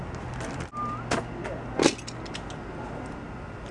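A plastic bag crinkling and small objects being handled, with a sharper clatter about one and a half seconds in and a louder one about two seconds in. A brief rising tone sounds about a second in. A steady low hum lies under it all.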